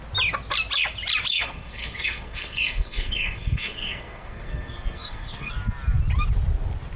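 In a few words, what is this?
chicken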